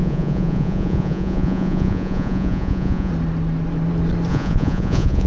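A car engine heard from inside the cabin, running at a steady low drone at cruising speed over road rumble, its note dropping near the end.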